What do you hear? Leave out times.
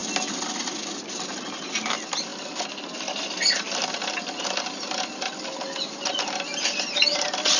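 Hand sanding and scraping of a disc player's plastic panels and sheet-metal chassis plate: a steady scratchy rubbing noise.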